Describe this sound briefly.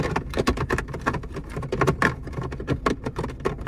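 Hand rummaging around a car's centre console: a quick, irregular run of small clicks, taps and rustles.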